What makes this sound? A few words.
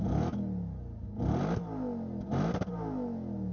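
car engine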